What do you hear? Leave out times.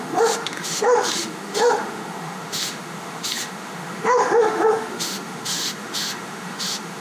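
Spray paint can hissing in many short taps as it is dusted over the gun, while a dog barks.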